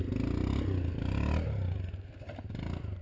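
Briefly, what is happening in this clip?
Yamaha Kodiak ATV's single-cylinder four-stroke engine labouring at low speed over rough ground, the throttle surging and easing in repeated bursts.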